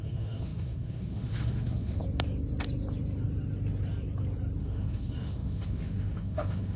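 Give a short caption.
A cat chewing and tearing blades of grass, a few scattered soft crunching clicks over a steady low hum.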